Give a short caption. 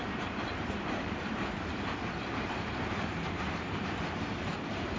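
Freight wagons loaded with steel coils rolling steadily past at close range, their wheels clacking over the rail joints in repeated runs.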